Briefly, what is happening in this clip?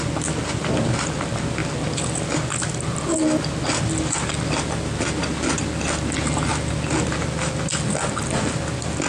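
Close-miked eating sounds: wet chewing and mouth smacks, with short sharp clicks scattered irregularly throughout, as rice and chicken curry are mixed with the fingers and eaten by hand.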